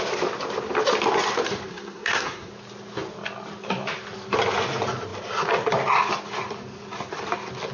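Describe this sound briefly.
Handling noise from cables and a phone being picked up and put down on a desk: irregular small clicks, knocks and rustles, some in quick clusters. A steady low hum runs underneath.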